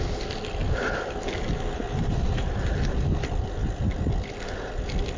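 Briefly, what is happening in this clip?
Road bike being ridden on asphalt: wind rumbling on the microphone over steady tyre noise, rising and falling, with occasional light clicks and rattles.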